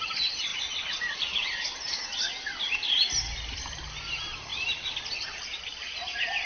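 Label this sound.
birds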